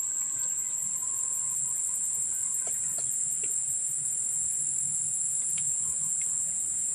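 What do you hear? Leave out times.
Insect chorus: a steady high-pitched trill.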